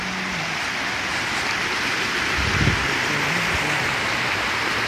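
Small mountain stream rushing and splashing over rocks, a steady hiss of water, with a dull thump about three seconds in.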